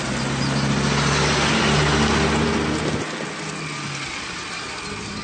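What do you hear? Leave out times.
Road traffic running close by.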